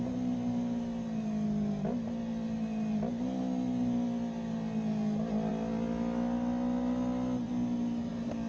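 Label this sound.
motorcycle engine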